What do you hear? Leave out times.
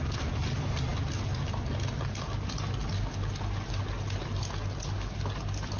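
Two dogs licking a soft-serve ice cream cone: faint, irregular wet licking and smacking clicks over a low hum.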